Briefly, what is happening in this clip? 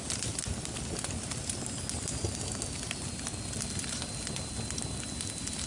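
Crackling fire.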